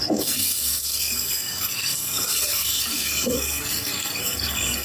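Boneless chicken pieces in a spiced soy-and-vinegar masala sizzling steadily in a pan, with a few short clinks of a utensil against the pan.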